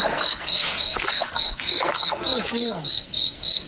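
Cricket chirping steadily in a high, regular pulse about three times a second, with brief rustling noises in between.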